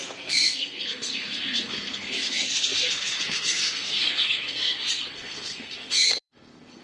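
Many birds chirping and chattering together, a dense flock, with two loud sudden noises about half a second and about six seconds in. After an abrupt cut, only fainter, scattered chirps are left.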